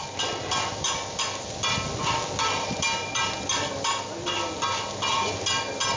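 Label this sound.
spatula on griddle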